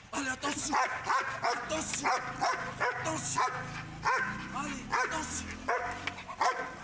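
Belgian Malinois barking in a rapid run of short barks, about two a second, starting about half a second in.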